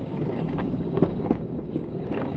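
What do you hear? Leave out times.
Ride-on miniature railway car rolling along snowy track.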